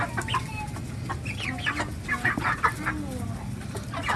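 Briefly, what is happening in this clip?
A small flock of 12-week-old chickens clucking and chirping with many short calls while they feed.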